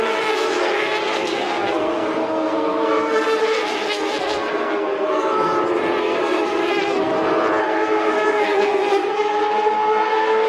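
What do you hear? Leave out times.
Several Moto2 racing motorcycles at race pace, their engines revving high and rising and falling in pitch as the riders shift and brake through the corners, several bikes overlapping.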